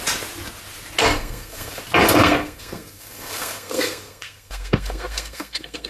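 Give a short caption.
Handling noise from a wooden lathe blank and its metal four-jaw chuck.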